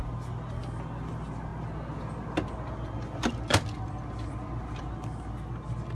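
A steady low hum, with a few sharp clicks and knocks about halfway through as the RV's entry door is unlatched and pushed open.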